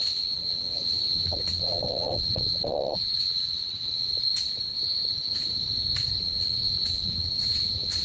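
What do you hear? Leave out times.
Steady, high-pitched insect chorus droning without a break in autumn woods, with faint ticks and a low rumble underneath.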